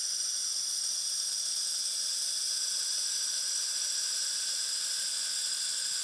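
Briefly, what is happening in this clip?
Handheld laser welding gun running a bead along a sheet-steel corner seam.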